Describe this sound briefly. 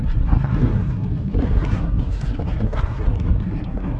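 A double-bladed kayak paddle dipping into the water and splashing on each stroke, over a steady low wind rumble on the microphone.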